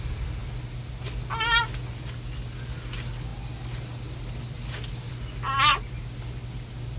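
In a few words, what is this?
animal call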